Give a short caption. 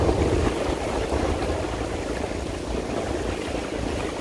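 Steady outdoor ambience at a shoreline at night: an even low rushing noise with no distinct events.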